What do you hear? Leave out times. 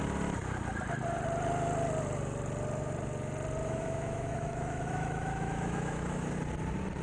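Go-kart engine running continuously, its pitch climbing as it speeds up along the straights and dropping back through the corners, several times over.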